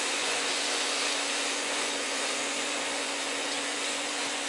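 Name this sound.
ship engine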